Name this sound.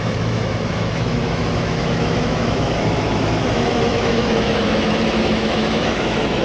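tractor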